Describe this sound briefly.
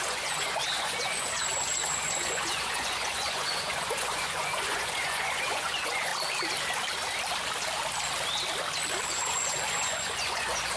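Steady trickling of running water, like a small stream, with many tiny splashes and a few faint high chirps.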